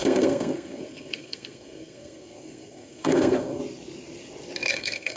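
Sea snail shells being dropped into a pot of boiling water, each landing with a splash and a knock in the aluminium pot: two loud ones about half a second and three seconds in, then a short clatter of smaller knocks near the end.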